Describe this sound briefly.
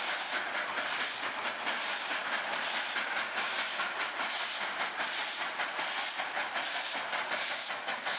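Soviet class L steam locomotives pulling a passenger train away from a standstill: a constant hiss of steam under rhythmic exhaust chuffs that come faster as the train gathers speed.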